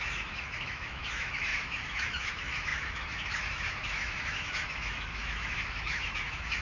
Ogród Branickich, Jana Kilińskiego, Białystok, Polsko - flock of jackdaws
A huge flock of jackdaws sitting in the trees in the garden of Branicki castle in Bialystok.